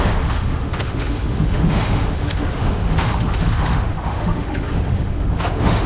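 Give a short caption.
Small fishing boat's motor running steadily on the open sea, with wind rumbling and buffeting on the microphone.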